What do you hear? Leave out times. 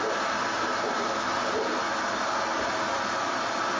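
Canister vacuum cleaner running steadily as its hose nozzle is worked over a wooden floor, sucking up white dust.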